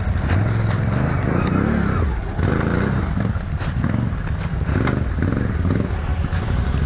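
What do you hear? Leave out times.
ATV engine revving up and down in repeated bursts of throttle as the quad climbs a rough, rocky trail, its pitch rising and falling again and again.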